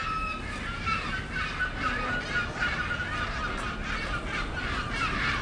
Soundscapes > Urban
Caleta de Pescadores Valparaiso
Soundscape with seagulls in a fishermen's little port in Valparaiso, Chile.
america, Chile, field, fishermen, recording, seagulls, south, Valparaiso